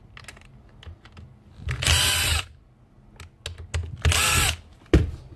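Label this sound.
power screwdriver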